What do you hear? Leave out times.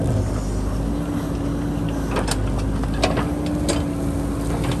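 JCB backhoe loader's diesel engine running steadily with a constant droning tone as the hydraulic arm works the bucket. Several sharp knocks of rock against the steel bucket and stones clattering are scattered through it.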